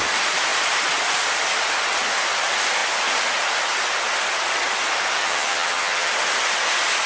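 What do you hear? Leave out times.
Steady rushing-water noise, an even hiss with little low end and no change in level.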